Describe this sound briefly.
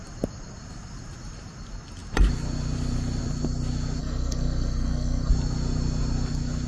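Machete chopping ayahuasca vine on a wooden log.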